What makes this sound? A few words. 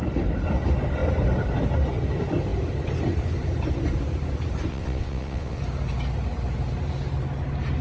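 commuter train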